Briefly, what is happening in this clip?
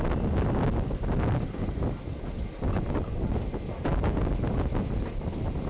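Heavy wind buffeting the microphone in uneven gusts, over the running noise of a moving train.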